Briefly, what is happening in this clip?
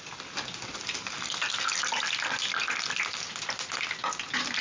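Gram-flour-battered bread pakoras frying in hot oil in a pan.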